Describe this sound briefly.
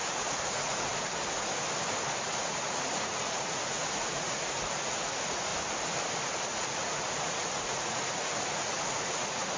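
Waterfall crashing into its plunge pool close by: a loud, steady rush of falling water that does not change.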